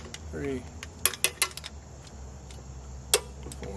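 Sharp metallic clicks of a torque wrench and socket on the bearing cap bolts of a Dana 60 differential as the carrier caps are tightened. There are several separate clicks, a couple with a brief ring.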